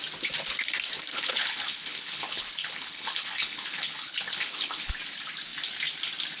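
Spring water running and splashing steadily, with one short low thump a little before five seconds in.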